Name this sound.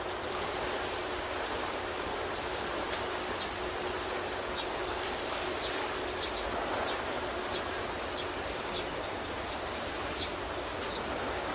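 water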